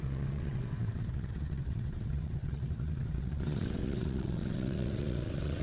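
ATV engines running steadily. About three and a half seconds in, an engine note climbs slowly in pitch as one ATV revs to pull through a mud rut.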